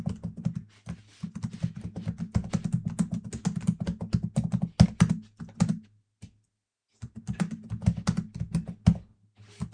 Sound effects > Objects / House appliances
Typing With Long Nails
The sound of someone with a manicure typing on a keyboard.
clicks, laptop, type, fingers, macbook, clicking, typing, nails, mouse, writing, secretary, touchpad, keyboard, computer, click, office